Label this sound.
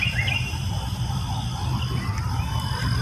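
bird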